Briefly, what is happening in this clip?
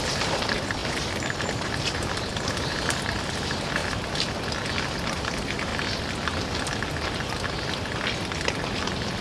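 Light rain falling on a stone wall: a faint, steady hiss dotted with many small drop ticks.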